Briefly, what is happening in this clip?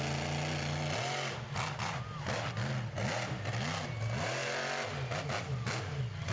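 Monster truck engine running hard and revving up and down repeatedly as the truck drives over a car.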